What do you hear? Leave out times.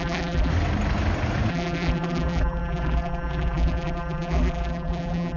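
Outdoor traffic and vehicle noise picked up by a security camera's microphone.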